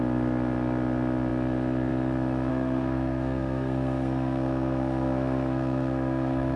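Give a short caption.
Motorcycle engine running at a steady cruise under the rider, its note easing down slowly.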